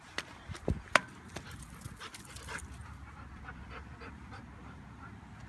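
German shepherd puppy panting close to the microphone, with a few sharp knocks about a second in as the camera is bumped.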